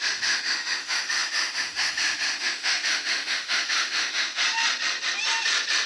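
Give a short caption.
Sound decoder of an H0 model CP 110/117 steam locomotive: rhythmic steam chuffing as it runs.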